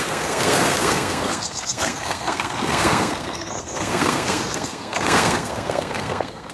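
Large plastic tarp rustling and crackling as it is pulled and shaken out over a structure, the noise swelling and fading with each pull.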